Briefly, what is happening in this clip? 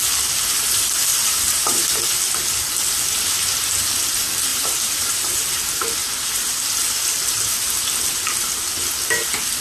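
Chopped ginger and green chillies sizzling in hot oil in a kadai, stirred with a wooden spatula that clicks and scrapes against the pan now and then.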